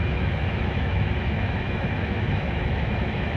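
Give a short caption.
Steady interior running noise of an Intercity Direct passenger coach travelling at speed: a deep, even rumble of wheels on rail, with a faint steady high whine.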